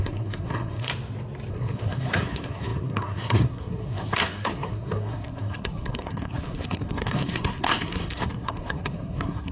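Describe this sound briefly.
Hands handling and rubbing power cables against the wire track, a rustling and scraping broken by scattered clicks and knocks, over a steady low hum.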